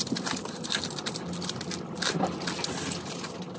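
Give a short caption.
Plastic cling wrap crinkling as it is wrapped around an ear of corn, a run of small irregular crackles.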